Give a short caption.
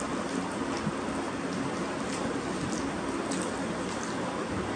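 Steady rushing noise with a faint low hum, unchanging throughout, with a few faint ticks scattered through it.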